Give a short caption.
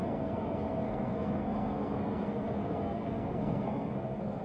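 Semi-truck's engine and road noise heard from inside the cab while cruising at about 40 mph.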